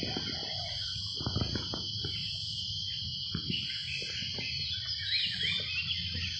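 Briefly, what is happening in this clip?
A steady, high-pitched chorus of insects runs throughout.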